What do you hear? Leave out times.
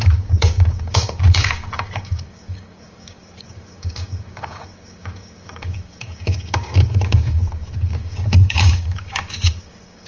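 Irregular plastic clicks, taps and knocks as the parts of an IBM Model F XT keyboard's case are handled and pried apart on a wooden table.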